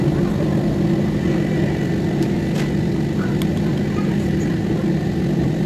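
Steady low machine hum, with a few faint ticks.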